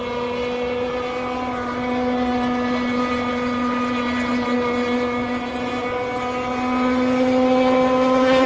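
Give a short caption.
Stock Zenoah 260 two-stroke petrol engine of a Zippkits Bullitt RC thunderboat running flat out on the water, a steady high buzz.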